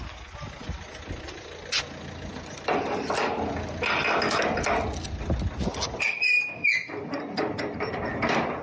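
A padlock on a metal gate being unlocked with a key and lifted off the hasp, then the gate's steel sliding bolt drawn back: a run of metal clicks, rattles and clanks with a short squeak of metal on metal. A low rumble under the first part cuts off about five and a half seconds in.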